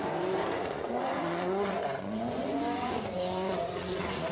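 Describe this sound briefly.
Nissan S13 drift car's engine revving up and down over and over as it slides sideways, with the rear tyres squealing under wheelspin.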